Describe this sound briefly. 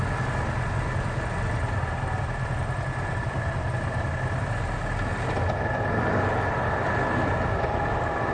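Yamaha Kodiak 450 ATV's single-cylinder engine running as the quad rides along a dirt trail, heard close up from a mount on the machine, with a steady high whine over the engine.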